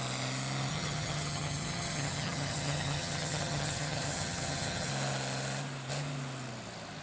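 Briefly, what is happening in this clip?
A red farm tractor's engine at full throttle, pulling a weight-transfer sled in a tractor pull. It holds a steady high-revving note that sags a little in pitch as it bogs under the load.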